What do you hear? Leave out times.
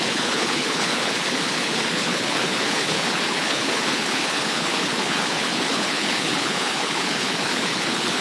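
Swollen creek in flood, its fast muddy water rushing in a steady, unbroken noise.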